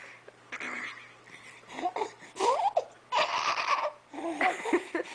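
Baby laughing and squealing in short bursts, with a loud breathy shriek about three and a half seconds in, while an adult's hand pats over its open mouth.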